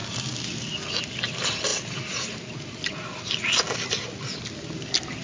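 Close-up eating sounds of grilled mouse meat being bitten and chewed: a run of sharp wet clicks and smacks with a few short squeaks.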